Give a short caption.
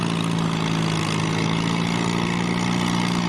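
Vintage Farmall tractor engine running steadily.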